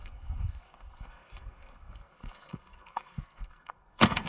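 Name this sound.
shotgun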